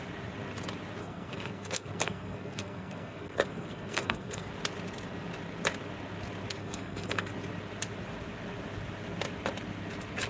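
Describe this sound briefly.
Small copper-foiled sea glass pieces clicking and clinking against each other and the metal tray as they are picked up, sorted and set down, in irregular single clicks and short clusters, over a steady low hum.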